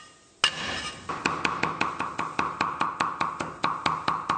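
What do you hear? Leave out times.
Cleaver crushing garlic.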